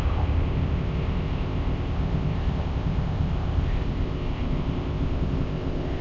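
Steady drone of farm machinery as a forage wagon of haylage is unloaded into a silo: a tractor engine running under load, with the silo blower running. It is a continuous low hum that holds even throughout.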